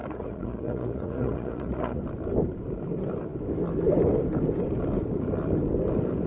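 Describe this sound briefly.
Wind buffeting the action camera's microphone as a rough, rumbling noise that grows steadily louder, with a few faint clicks.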